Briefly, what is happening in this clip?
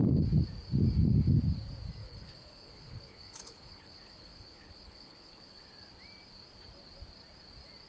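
An insect's steady, high-pitched, unbroken trill.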